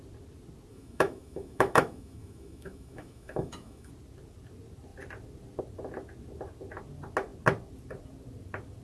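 Irregular small clicks and ticks as fingers work thin wires into a green plastic terminal-block connector. The loudest cluster of clicks comes about one and a half seconds in, with another sharp one near the end.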